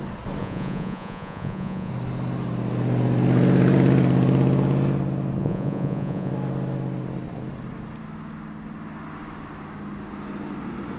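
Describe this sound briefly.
Classic and vintage car engines passing one after another, each swelling and fading away.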